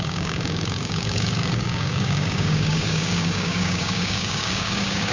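Engines of several compact demolition derby cars running and revving: a steady drone whose pitch steps up and down, with no crash impacts.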